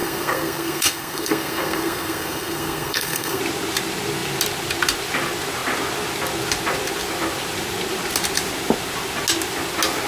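Lock pick and tension wrench working the spool-pinned pin tumblers of a Kwikset dead latch: scattered, irregular small metallic clicks as the pins are lifted and set, with one sharper click about a second in.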